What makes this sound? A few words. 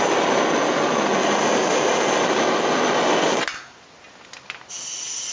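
butane torch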